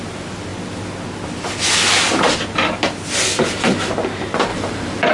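Powdered citric acid tipped from a bowl into a large plastic mixing bowl, with soft hissing pours and small knocks. About four and a half seconds in comes a loud crinkling as a pouch of the next dry ingredient is picked up.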